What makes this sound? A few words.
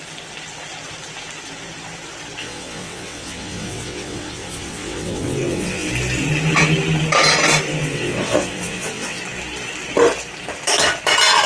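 wok stirring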